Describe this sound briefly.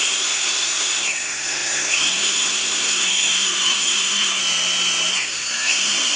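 Cordless drill running under load as it machines a 5R55-series transmission servo bore, its motor whining at a speed that shifts up and down.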